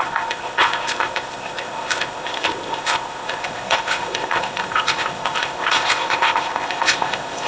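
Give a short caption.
Hard plastic toy boat parts clicking and tapping while a cabin piece is fitted onto the hull.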